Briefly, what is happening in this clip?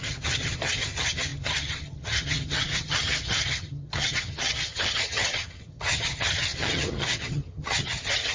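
Pepper grinder twisted over the meat, its mill cracking peppercorns with a gritty rasping crunch, in three long spells broken by two brief pauses.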